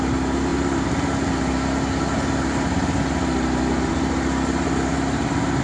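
Small boat's engine running steadily at a constant speed: a steady hum with fast low chugging.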